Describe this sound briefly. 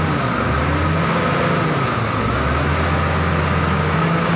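Komatsu D85ESS-2 crawler bulldozer's diesel engine working as the machine drives on its tracks, its pitch rising and falling again and again, with a steady high whine running over it.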